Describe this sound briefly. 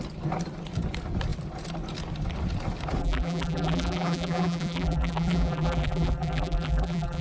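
Tandem pair of horses drawing a light carriage across grass: irregular hoofbeats and rattles of the carriage and harness over a steady low rumble of the wheels.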